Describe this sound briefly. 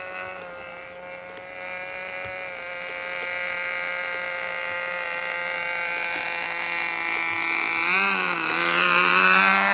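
Radio-control model airplane engine running at high throttle, a steady whine that grows louder as the plane comes in on a low pass.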